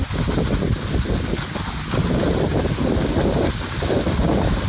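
Wind buffeting a phone microphone while skiing downhill, a gusting rumble, mixed with skis sliding over groomed snow.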